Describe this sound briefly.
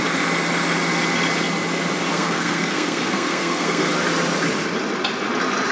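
Stahl T50 buckle-plate and knife-fold paper folding machine running.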